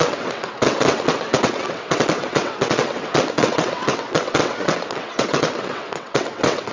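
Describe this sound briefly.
Fireworks finale.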